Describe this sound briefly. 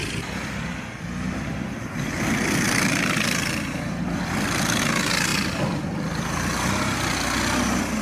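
Engine of a six-wheeled amphibious ATV running as it drives across snow. The engine note wavers and shifts in pitch, over a steady hiss.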